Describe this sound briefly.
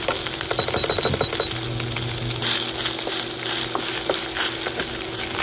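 Sliced roasted beef sizzling in a stainless steel frying pan as a wooden spatula stirs and scrapes it, with frequent short clicks of the spatula on the pan over a steady hiss and a faint steady low hum. The beef is being dry-fried to cook off its water.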